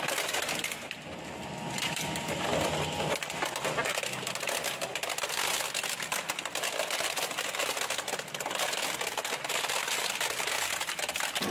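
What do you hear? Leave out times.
Twin-shaft shredder's cutter discs tearing apart plastic toys, a dense, continuous crackling and snapping of breaking plastic.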